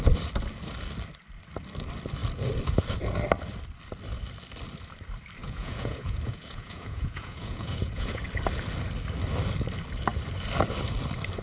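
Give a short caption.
Sea water sloshing and splashing against the hull of a sea kayak as it is paddled through small waves, with irregular sharper splashes from the paddle strokes.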